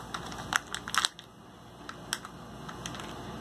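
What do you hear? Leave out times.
Small plastic clicks and light crinkling as a Kinder Surprise toy capsule is handled and prised open.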